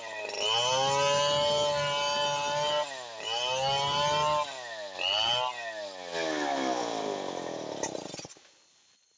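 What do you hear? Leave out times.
Stihl 070 two-stroke chainsaw cutting through a log.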